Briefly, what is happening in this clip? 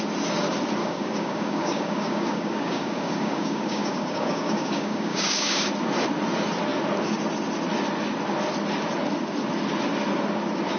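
Graphite sketch pencil scratching and shading on paper in many short strokes.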